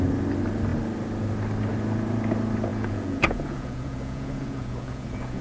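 Off-road 4x4's engine running steadily at low speed, heard from inside the cab, with one sharp knock about three seconds in.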